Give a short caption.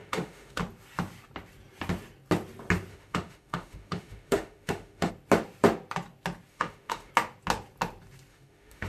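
A knife chopping peeled hard-boiled eggs in a plastic bowl.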